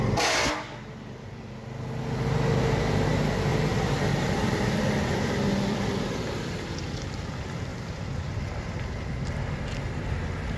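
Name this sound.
truck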